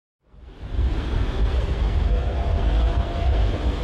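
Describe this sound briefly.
Surf breaking on a gravel beach, with strong wind rumbling on the microphone.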